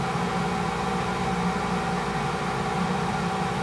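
Steady hum and hiss with a few held tones, unchanging throughout, like a small motor or fan running.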